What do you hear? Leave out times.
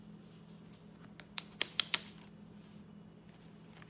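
Paper journal pages being turned and handled by hand: soft swishes and rustles of paper.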